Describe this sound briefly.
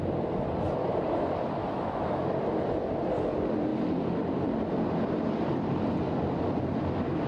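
Large four-propeller passenger hovercraft running at speed: a steady, unbroken din of its propellers, engines and rushing air.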